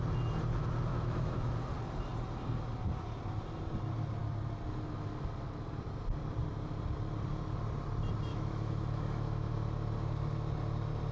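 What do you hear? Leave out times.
Vehicle engine and road noise while riding.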